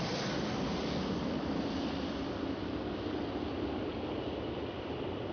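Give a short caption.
Airbus A380's four jet engines at takeoff power as the airliner climbs out overhead: loud, even rushing jet noise.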